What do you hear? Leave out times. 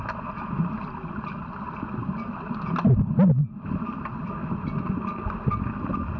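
Pool water heard through an underwater camera: steady muffled water noise with bubbling from kicking fins, crossed by scattered sharp clicks.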